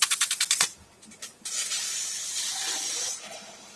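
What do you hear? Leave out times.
Laser cutting machine cutting steel plate: the cutting head's gas jet hisses in several loud bursts separated by pauses of quieter hiss. Some bursts carry a rapid crackling pulse.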